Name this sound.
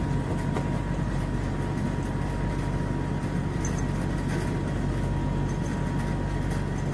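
hum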